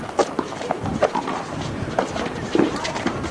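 Basketball players running on an outdoor concrete court: a string of quick, irregular footfalls and sneaker taps, with voices calling in the background.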